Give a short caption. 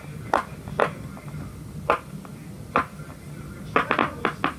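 A series of about a dozen short, sharp clicks at uneven intervals, some coming in quick runs of two or three, over a faint low hum.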